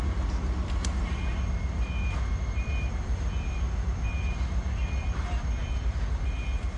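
A vehicle's reversing alarm sounding a short high beep over and over, starting about a second in and stopping near the end, over a steady low rumble.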